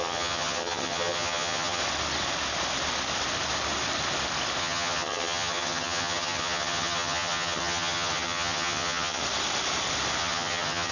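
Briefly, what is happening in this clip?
Steady hiss of water spraying from a garden hose and falling on the grass and on the geese.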